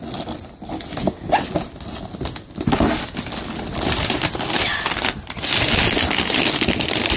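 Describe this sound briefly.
A cardboard gift box being opened by hand.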